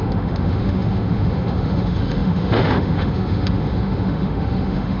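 Steady low rumble of road and engine noise inside a car's cabin while driving on a wet highway, with one short sharper noise a little past halfway.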